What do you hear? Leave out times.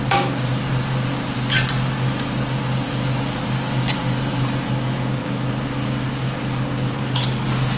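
A metal fork clinking against a cooking pot as fish pieces are moved in the stew: a few sharp clicks.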